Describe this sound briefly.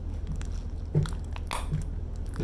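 Homemade fluffy slime, still dense and glue-like, being stretched and kneaded by hand: faint sticky crackles and squelches.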